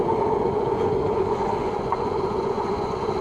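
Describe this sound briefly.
A fishing boat's engine running steadily with an even hum.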